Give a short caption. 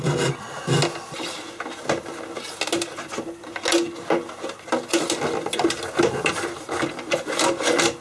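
Old MIG torch lead and its gas hose being pulled out of a welder's wire-feed compartment by hand: irregular clicks, knocks and rubbing of cable and tubing against the metal case.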